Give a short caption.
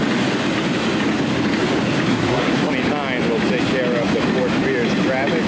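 Florida East Coast Railway freight cars rolling past close by: a loud, steady rumble and clatter of wheels on the rails.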